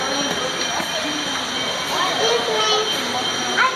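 A steady background hiss, with faint voices of people and children talking in the distance now and then.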